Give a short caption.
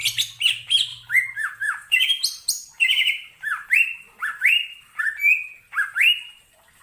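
Green leafbird (cucak ijo) singing.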